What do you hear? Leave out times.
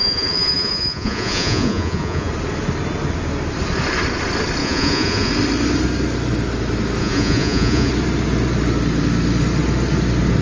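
TerraGator 8104 floater's diesel engine running as the machine drives and turns, its note rising and falling with the throttle.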